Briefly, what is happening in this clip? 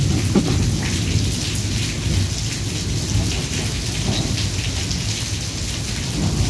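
Thunderstorm: steady rain falling.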